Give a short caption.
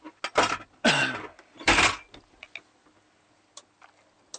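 Someone rummaging through a caravan's cupboards.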